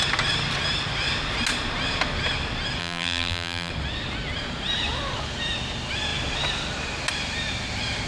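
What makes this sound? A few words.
animal calls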